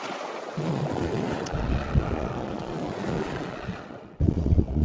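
Small lake waves breaking on the shore, with wind buffeting the microphone in low rumbling gusts. The sound changes suddenly about a second in and again after about four seconds.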